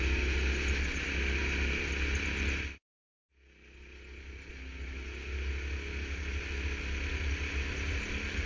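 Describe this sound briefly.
Rental go-kart's 9-horsepower engine running hard through a lap, its pitch climbing again and again as it accelerates out of the corners.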